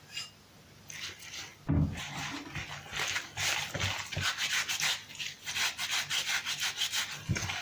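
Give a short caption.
Hands rubbing a dry spice-and-salt rub into a raw leg of lamb.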